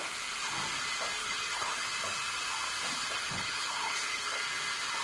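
A steady hiss, with faint voices in the background.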